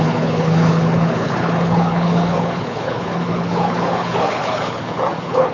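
Street traffic, with a car engine running steadily.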